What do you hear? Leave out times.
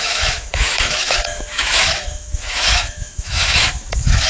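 Two-man crosscut saw rasping back and forth through a large log.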